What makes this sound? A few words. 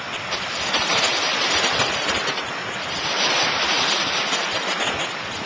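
waves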